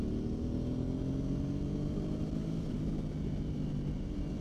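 Motorcycle engine pulling under steady acceleration, its pitch rising slowly for about three seconds and then holding, with wind rumble on the helmet microphone.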